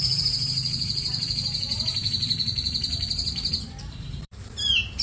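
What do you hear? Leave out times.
Caged grey-cheeked bulbul (cucak jenggot) singing: three long, high, buzzing trills.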